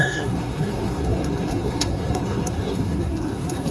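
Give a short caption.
Steady engine and tyre noise of a car driving along a paved road.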